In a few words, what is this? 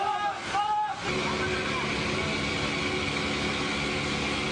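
gunfire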